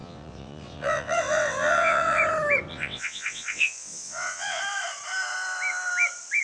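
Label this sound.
rooster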